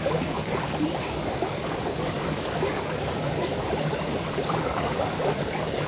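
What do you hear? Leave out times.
A small stream flowing steadily, making a continuous, even rush of water.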